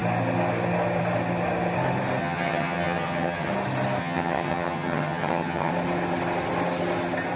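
Lathe running steadily while a hand-held turning tool cuts into a spinning wooden disc.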